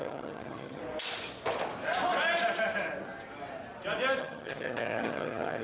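Longsword blades striking with a sharp crack about a second in, followed by raised voices shouting and a few more short, sharp knocks.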